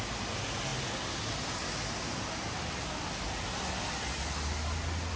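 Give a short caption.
City road traffic running steadily.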